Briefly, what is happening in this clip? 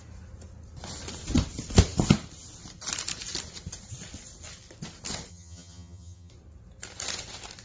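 Crumpled brown kraft packing paper rustling and crinkling as it is handled and pulled out of a cardboard box, in irregular bursts.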